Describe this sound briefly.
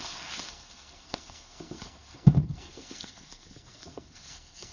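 Scattered soft knocks and rustles of high-heeled shoes being taken off on a carpeted staircase.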